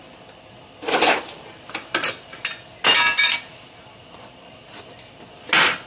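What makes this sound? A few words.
water tap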